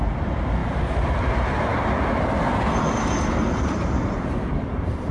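Road traffic on the bridge roadway: a vehicle passes, its tyre noise swelling and fading over a few seconds, over a steady low rumble.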